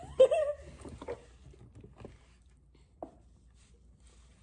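A young child's short wordless vocal sound, rising then holding in pitch, followed by a few faint taps and clicks at the table.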